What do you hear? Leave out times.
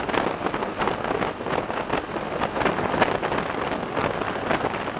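Wind buffeting the microphone of a camera riding on a moving motor scooter, mixed with the scooter's running and road noise: a steady, rough rush with fine crackle.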